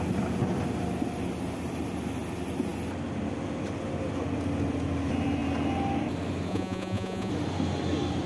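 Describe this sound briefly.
Excavators' diesel engines running steadily under load, a continuous low mechanical drone.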